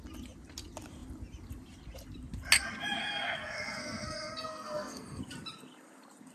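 A rooster crowing once: a single long call of about two seconds that falls slightly at the end.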